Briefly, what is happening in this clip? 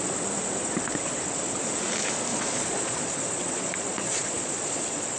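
Steady high-pitched drone of insects, with a few sharp clicks scattered through it.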